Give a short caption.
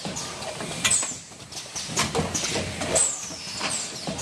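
Rotary-turntable detergent cup packaging machine running.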